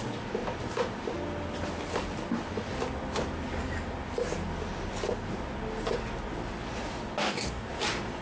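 Steel cobbler's pincers gripping and prying the leather heel off a shoe, giving irregular sharp clicks and knocks with short squeaks of the heel working loose; the loudest pair of knocks comes about three-quarters of the way through.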